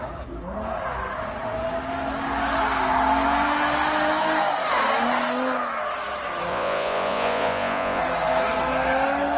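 Drift car engine revving up and down repeatedly as the car slides sideways, over the screech of its rear tyres spinning and skidding on asphalt. Loudest around the middle, as the car swings close.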